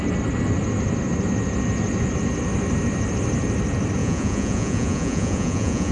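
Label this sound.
truck engine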